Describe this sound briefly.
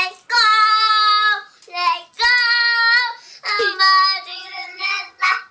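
A young girl singing loudly with no accompaniment, in four or so phrases of long held notes with short breaks between them.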